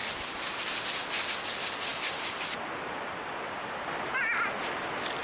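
Forest trail-camera ambience with soft crackling and rustling, then a single short wavering animal call about four seconds in, over a faint steady high-pitched whine.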